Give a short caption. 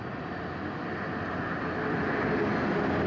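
Diesel semi-truck engines running as the tractors pull through a lot, with tyre and road noise.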